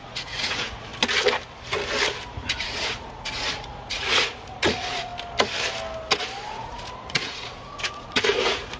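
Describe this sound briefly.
Concrete being mixed by hand in a wheelbarrow.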